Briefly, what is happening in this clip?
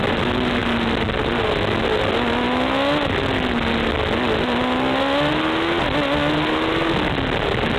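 Formula Student race car's engine heard from onboard, its note climbing in pitch several times and dropping back each time as the car accelerates and slows between cones, over a dense rushing noise.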